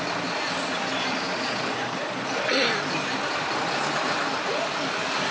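Steady engine and road noise of congested city traffic, cars idling and creeping along in a jam, with a brief hiss about three seconds in.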